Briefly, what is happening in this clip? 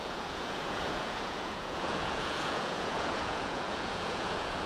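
Small Mediterranean waves breaking and washing up on a sandy beach, a steady surf wash that swells now and then, with some wind rumble on the microphone.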